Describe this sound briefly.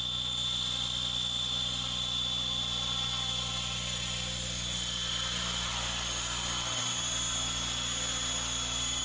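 Electric RC helicopter spooling up.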